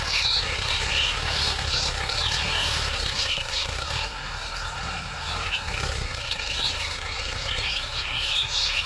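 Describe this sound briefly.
Mahindra diesel tractor engine running steadily under load as it pulls a tine cultivator through the soil. Birds chirp throughout.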